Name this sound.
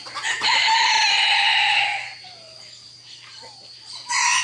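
rooster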